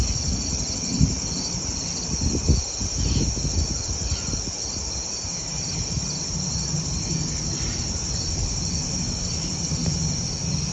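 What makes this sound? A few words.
jet aircraft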